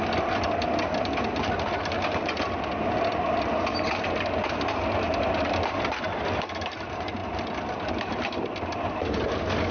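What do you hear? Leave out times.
Narrow-gauge open passenger wagons rolling along the track: a steady rumble of wheels on rails, thick with rattling and clicking from the wooden cars and couplings.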